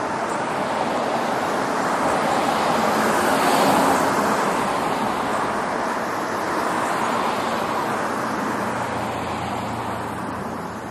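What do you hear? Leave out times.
A vehicle passing on a residential street.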